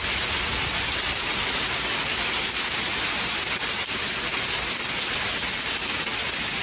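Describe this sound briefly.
Steady heavy rain of a tropical storm falling on a lawn and patio roof, with a few low rumbles swelling up now and then.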